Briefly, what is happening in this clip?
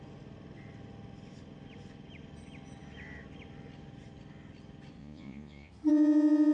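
Train running on the track, a steady low rumble that slowly fades.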